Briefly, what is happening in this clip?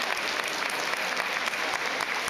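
Audience applauding.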